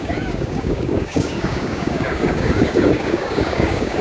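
Wind buffeting the microphone in uneven, low rumbling gusts, with faint voices of people talking in the background.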